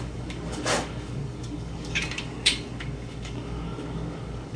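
Plastic fluorescent tube sockets being handled and slid into a light fixture's sheet-metal channel: a few faint clicks and taps, one about a second in, two more between two and three seconds in, and a faint one near the end.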